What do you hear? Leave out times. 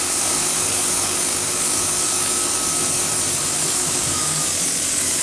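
CNC milling machine spindle running through a light facing cut of about half a millimetre.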